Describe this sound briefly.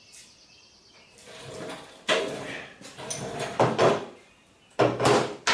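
Clatter and scraping of metal hardware being handled and fitted during assembly, in several separate bursts: bolts, locking nuts and axle brackets.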